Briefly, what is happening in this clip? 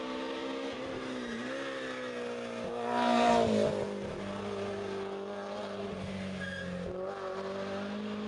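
Historic rally cars at full throttle on a tarmac stage, several in turn, with the sound changing abruptly from one to the next. Each engine revs up and drops back through gear changes and lifts.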